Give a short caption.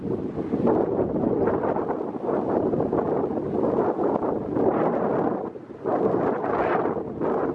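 Wind buffeting the microphone in gusts, a low rumbling rush that swells and drops off repeatedly.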